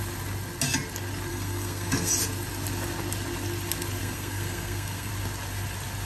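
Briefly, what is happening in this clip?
Beignets deep-frying in oil in a stainless steel saucepan, with a steady sizzle.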